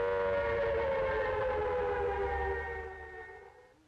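Air-raid siren sounding a steady chord-like wail that slowly sinks in pitch and fades away near the end.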